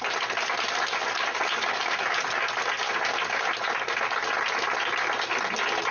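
A roomful of guests applauding: many hands clapping at once in a dense, steady patter.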